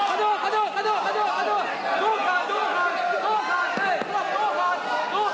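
Several people talking over one another: crowd chatter.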